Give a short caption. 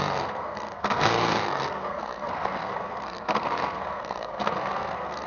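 Motorcycle engine idling while the bike waits, picked up by a handlebar-mounted action camera's microphone, with irregular swells of noise.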